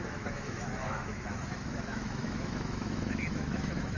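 Street ambience: a steady low rumble of traffic with indistinct voices of people around.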